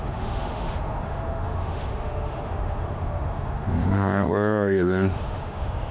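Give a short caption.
Steady high-pitched drone of an insect chorus, over a constant low rumble.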